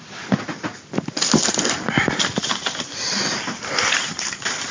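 Sheets of paper rustling and crinkling as paper cutout figures are handled, with scattered light taps and two sharp clicks a little after two seconds in.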